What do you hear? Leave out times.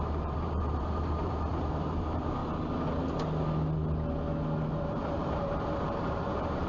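Steady road noise inside a vehicle cruising at about 70 mph on a highway: tyre and wind rush over a low engine drone.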